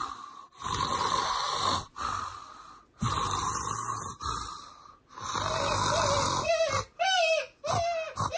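Loud snoring, about six long snores of roughly a second each, followed near the end by a quick run of short, falling, squawk-like calls, about two a second.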